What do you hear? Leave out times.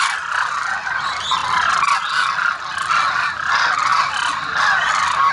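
A large flock of demoiselle cranes calling together: a dense, continuous chorus of many overlapping calls.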